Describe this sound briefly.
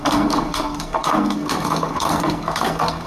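Mountain-bike drivetrain turned by hand: the chain runs over a freshly fitted direct-mount chainring and the rear cassette while the chainline is checked.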